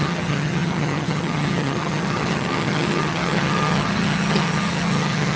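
Steady low hum of an engine running, which grows stronger about three and a half seconds in, over a constant background din.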